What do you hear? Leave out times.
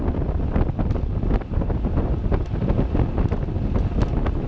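Wind rushing over a bike-mounted action camera's microphone while riding a road bike at about 45 km/h: a loud, steady low rush with frequent brief crackles.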